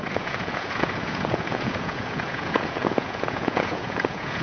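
Skis sliding over packed snow: a steady crackling hiss with many small, sharp clicks.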